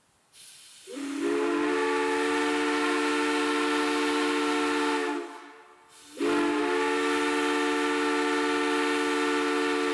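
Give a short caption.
Brass whistle blown on compressed air, sounding four blasts: long, long, short, long. Each blast is a steady chord of several tones with a hiss of air behind it, and the first swells up from a quieter start.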